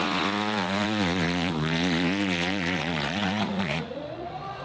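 Dirt bike engine revving hard, its pitch wavering up and down rapidly as the throttle is worked. About four seconds in it drops to a quieter engine note that falls in pitch.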